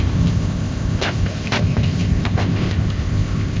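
Steady low rumble of a car heard from inside the cabin, with a few light clicks in the middle.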